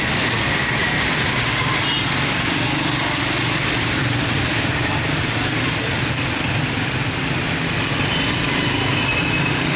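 Busy street traffic: cars and motorcycles running past, a steady mix of engine hum and road noise.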